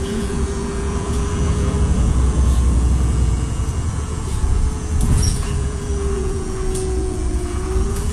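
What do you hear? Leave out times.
City bus heard from inside while under way: a low rumble of the engine and drivetrain with a whine that rises and falls several times as the bus speeds up and slows, and scattered knocks and rattles from the body.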